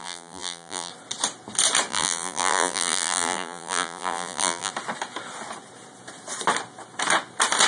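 Sheets of paper rustling and crinkling in irregular bursts as a cat paws at them and lifts them, with scattered sharp ticks, one sharper tick near the middle.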